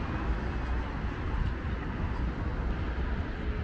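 Steady city traffic noise at a busy intersection: cars running and passing, a continuous low rumble with no single event standing out.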